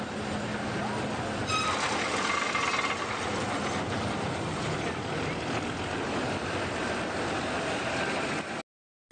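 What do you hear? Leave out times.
Lorain 80-J cable shovel's diesel engine running steadily under load as it digs.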